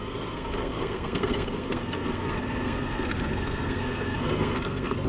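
Small single-cylinder motorcycle engine running in low gear on a rough dirt track, with the odd knock and rattle from the bike over ruts. Near the end its note drops and gets louder as the engine takes load on a steep rise.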